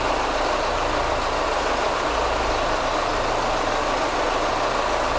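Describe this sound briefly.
Boat engine running steadily.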